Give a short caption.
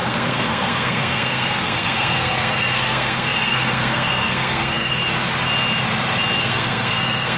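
Claas Jaguar forage harvester running under load.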